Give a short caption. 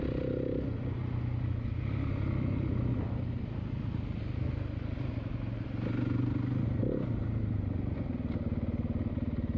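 Dirt bike engine running while being ridden.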